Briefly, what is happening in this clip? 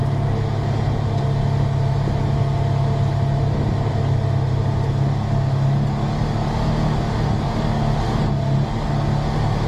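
Polaris RZR 900S side-by-side's engine running steadily under throttle on a dirt trail, heard from inside the cab.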